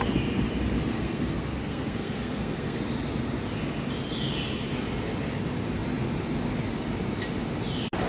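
Steady background ambience, a low rumbling hum with faint high chirps and short gliding calls over it. About seven and a half seconds in it cuts off abruptly to a louder, hissier ambience.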